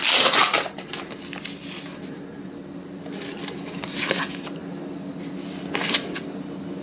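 Paper sticker booster packet torn open with a loud crinkling rip in the first second. The stickers are then handled and flipped through, with short paper rustles about four and six seconds in.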